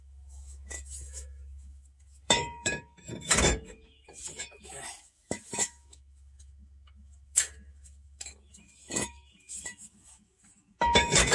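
Metal-on-metal clinks and knocks, some ringing briefly, from handling the brake rotor drum and parking brake hardware while the shoe adjustment is checked. There are a few loud clanks early on and a quick burst of louder clanking near the end.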